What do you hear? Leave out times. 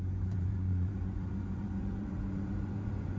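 A car being driven, heard from inside the cabin: a steady low engine drone over road noise.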